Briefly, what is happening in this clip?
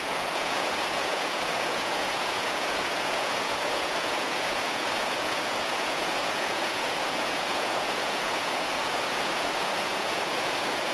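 Steady rushing of running water.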